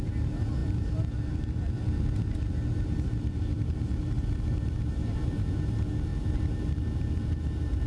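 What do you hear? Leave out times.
Jet airliner cabin noise during the climb after takeoff: the engines and rushing air make a steady deep rumble with a constant hum over it.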